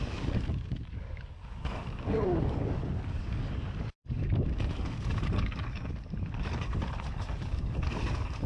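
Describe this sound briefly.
Wind buffeting a GoPro Hero 7 Black's microphone on a fast mountain-bike descent, over the tyres rolling on dirt, gravel and rock and the bike rattling and knocking over bumps.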